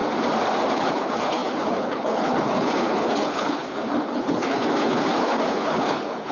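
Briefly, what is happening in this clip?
Empty plastic milk bottles clattering and crunching continuously as a dog wades and roots through a deep pile of them.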